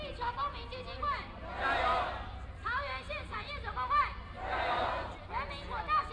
National Dr. Sun Yat-sen Memorial Hall - Workers protest
Workers protest, Sony PCM D50 + Soundman OKM II